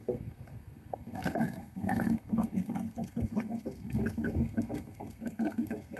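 A bottle of fuel additive glugging as it empties upside down into a car's fuel filler neck. It starts with a clatter about a second in, then runs as a quick, irregular string of gulps, about three a second.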